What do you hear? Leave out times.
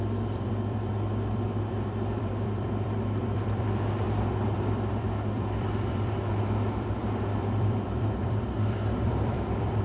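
A steady low hum, likely from a machine or appliance running in the room, with faint scratches of a pencil on paper now and then.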